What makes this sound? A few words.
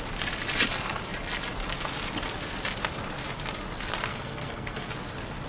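footsteps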